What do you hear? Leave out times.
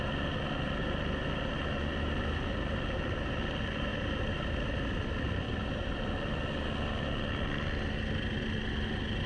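Helicopter turbine engine and rotor running steadily, heard from just outside the open cabin door: a low rumble under several steady high whining tones.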